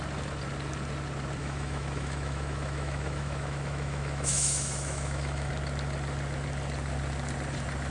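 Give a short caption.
Volvo ECR88 compact excavator's diesel engine running steadily, its pitch shifting slightly a couple of times as the boom and bucket are worked.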